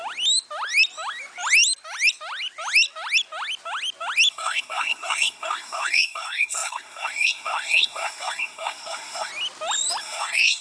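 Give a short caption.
Guinea pig squeaking.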